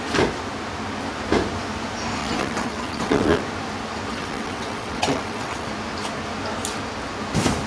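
Close-up eating sounds: a person chewing deep-fried seafood, heard as about five short, sharp crunches or clicks spaced a second or two apart.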